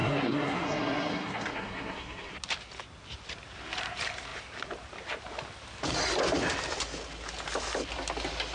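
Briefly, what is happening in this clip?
Tank running steadily with a low engine hum.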